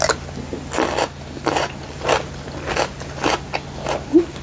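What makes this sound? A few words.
chewing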